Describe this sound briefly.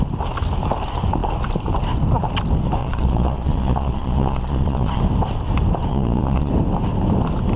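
Horse's hooves striking a sandy track under a rider, a continuous run of hoofbeats over a steady low rumble.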